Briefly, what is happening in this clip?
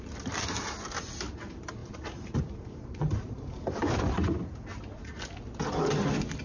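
Handling noise from unpacking plastic plug trays and a cardboard box.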